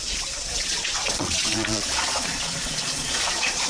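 Water running steadily from a hose and splashing onto a fish-cleaning table.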